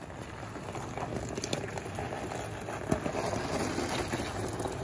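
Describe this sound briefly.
Lexus GX SUV crawling slowly up a rocky hill: tyres crunching and grinding over loose rock and gravel, with a continuous crackle, scattered stone clicks and an occasional sharp knock of a rock, and the engine running low underneath.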